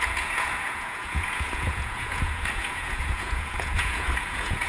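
Ice skate blades scraping and carving on the ice, with a few sharp clacks of hockey sticks and puck, picked up by a GoPro Hero 2 on the skater's helmet along with a steady low rumble of wind on the microphone.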